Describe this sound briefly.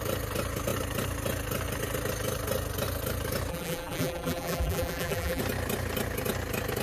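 Mercury 25 hp outboard motor running with its cowling off.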